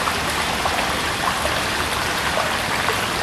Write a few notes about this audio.
Stream and bike trail pass through this tunnel.